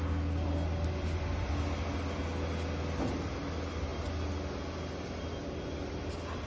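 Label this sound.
travel lift engine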